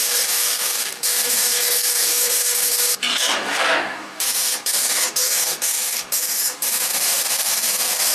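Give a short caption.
MIG welder arc crackling on steel.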